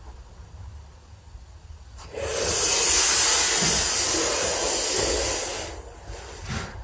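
Shitali breath: a long hissing inhale, air sucked in through the rolled tongue, lasting about three and a half seconds and starting about two seconds in, as the body rises into cobra.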